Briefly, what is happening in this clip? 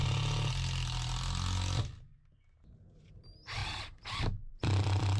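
Makita cordless impact driver driving screws through wooden battens: a couple of short blips.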